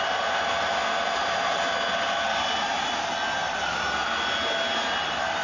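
Hoover WindTunnel Air Steerable (UH72400) bagless upright vacuum running with its brush roll on, just switched on: a steady rush of air with a motor whine.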